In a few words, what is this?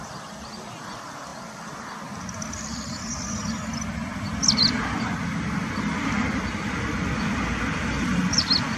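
bird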